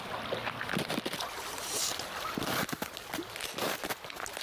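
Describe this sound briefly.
Footsteps of hiking boots on the frozen edge of a river.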